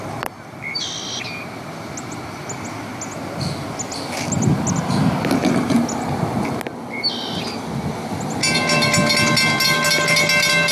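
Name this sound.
crossing bell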